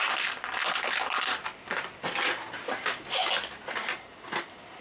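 Plastic LEGO minifigure blind bags crinkling and rustling in irregular bursts as they are torn open and handled, dying away near the end.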